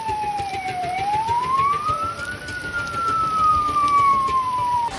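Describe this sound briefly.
Fire engine siren wailing.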